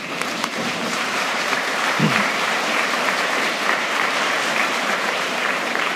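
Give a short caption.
Large crowd applauding.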